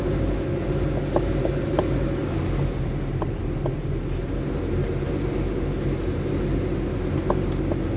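Car driving slowly on a paved road, heard from inside the cabin: a steady low engine and tyre hum, with a few scattered light ticks.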